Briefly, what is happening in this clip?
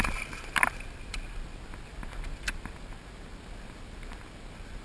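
Water lapping and sloshing around a kayak hull while a big bass pulls on the bent rod.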